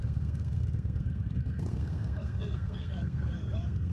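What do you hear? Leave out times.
A steady procession of cruiser and touring motorcycles passes at low speed, their engines making a continuous deep rumble.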